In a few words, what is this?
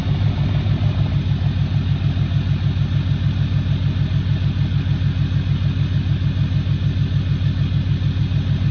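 diesel engine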